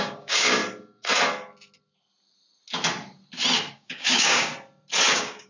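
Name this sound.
impact driver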